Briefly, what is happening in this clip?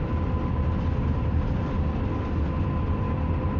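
Steady engine and road rumble inside a moving transit bus, with a thin steady whine running through it.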